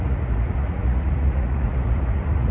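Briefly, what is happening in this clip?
Steady low rumble of vehicle noise.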